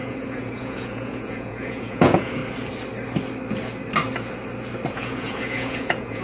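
A spoon stirring melted butter into an oat-and-flour crumble topping in a ceramic bowl, with a sharp clack of crockery about two seconds in and a lighter clink near the middle, over a steady low hum.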